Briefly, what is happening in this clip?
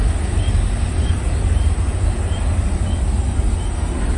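Distant jet engines of a Lion Air Boeing 737 at takeoff power on its takeoff roll: a deep, steady rumble.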